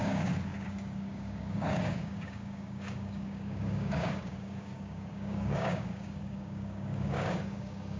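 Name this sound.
wood chipper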